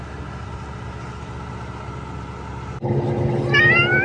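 A domestic cat gives one rising meow near the end, the loudest sound here, over a steady low hum from the sailboat's motor. The hum jumps louder abruptly about three seconds in.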